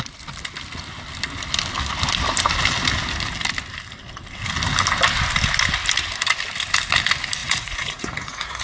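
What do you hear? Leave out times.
Dry twigs and branches rustling and crackling, with many scattered sharp snaps and clicks over a low rumble.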